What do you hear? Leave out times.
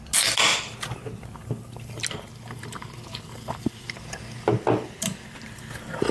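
Eating noodle soup: spoons and chopsticks clinking against bowls, with chewing, as a few short separate sounds.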